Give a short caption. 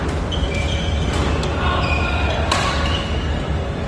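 Badminton hall: several sharp racket strikes on shuttlecocks.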